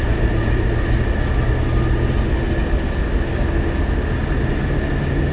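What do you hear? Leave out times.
Diesel shunting locomotive running as it moves slowly past with its coaches.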